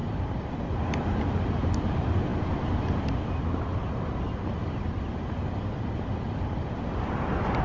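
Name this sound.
traffic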